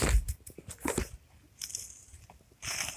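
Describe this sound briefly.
Rustling and scuffing of stuffed toys and bedding being handled close to the microphone, in several short bursts.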